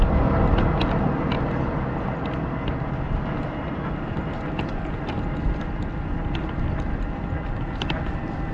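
Bicycle towing a dog trailer rolling along a road: a steady rumble of tyres with wind on the microphone and light rattling clicks. It starts abruptly a moment in.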